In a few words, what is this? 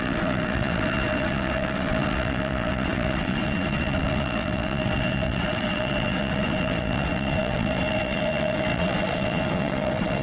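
jet engine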